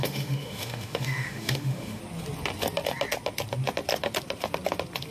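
A hand beating thick jackfruit batter in a steel bowl: quick wet slaps and squelches that come faster and denser from about halfway through. The batter is being beaten at length, which makes it better the longer it goes.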